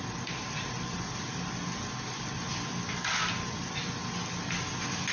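Light clicks and knocks of kitchen utensils being set down beside a pan on the stove, with one brief rustling clatter about three seconds in, over a steady low hum.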